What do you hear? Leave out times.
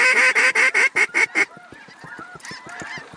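Snow geese calling: many overlapping high-pitched honks throughout.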